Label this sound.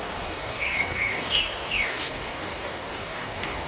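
stream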